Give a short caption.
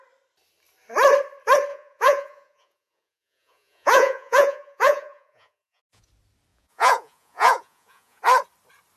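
A dog barking over and over: single sharp barks and quick runs of two to four, with short pauses between.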